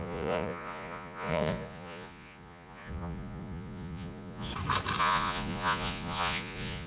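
Cardboard box handled, with a knock at the start and another about one and a half seconds in, then plastic bubble wrap crinkling and rustling for about two seconds as the pistol is lifted off it.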